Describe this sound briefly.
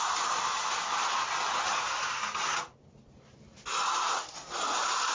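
Steel hand trowel scraping across the surface of freshly poured wet concrete: one long pass.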